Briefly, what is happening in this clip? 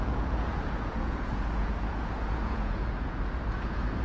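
City street traffic.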